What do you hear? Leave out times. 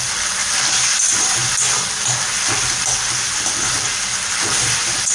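Onion-tomato masala sizzling as it fries in a metal kadai, with salt and turmeric just added to soften the tomatoes.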